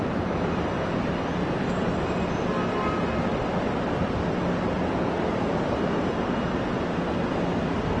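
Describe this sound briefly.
Steady jet engine noise from airliners around the airport ramp and taxiways.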